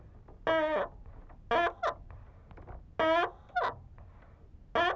Krügerstraße, Mannheim, Deutschland - Favourite door C 1
Third of my three favourite doors. Creaky hinges of a large metal door recorded with two AKG C 411 contact microphones placed on different parts of the door near the hinges and a Sound Devices 702 Field recorder